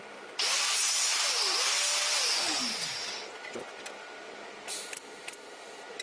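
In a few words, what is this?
welding arc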